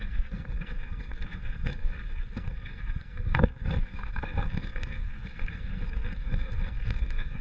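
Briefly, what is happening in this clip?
Steady rumbling, rustling noise from a GoPro strapped to a walking poodle's back: the camera jostling against the dog and its harness, with wind on the microphone. A few sharp clicks come through now and then.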